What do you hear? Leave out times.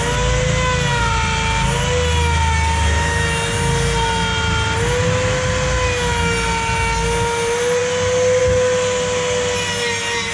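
Virutex router's motor running with a steady whine while it routs a flush-pull recess in a door through a template. Its pitch sags and recovers again and again as the bit takes the cut.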